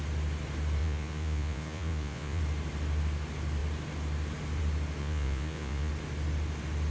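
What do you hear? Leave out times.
Stationary diesel train idling at the platform.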